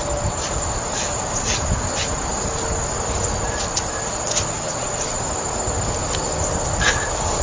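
A steady high-pitched insect trill, such as crickets, with a few faint clicks scattered through it.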